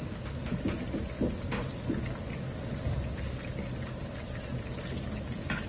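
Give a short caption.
Chicken karaage deep-frying in a large wok of hot oil: the oil crackles and bubbles steadily, like rain. Now and then come sharp clicks of the metal ladle against the wok as the pieces are stirred.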